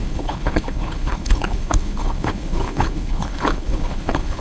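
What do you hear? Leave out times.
A person chewing a mouthful of a turkey sausage, egg and cheese bagel sandwich close to the microphone: an irregular run of small clicks, smacks and soft crunches.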